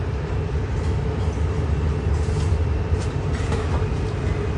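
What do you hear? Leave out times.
Steady low rumble of a busy food stall.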